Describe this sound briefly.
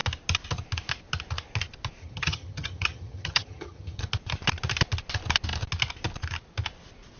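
Typing on a computer keyboard: a quick, uneven run of key clicks.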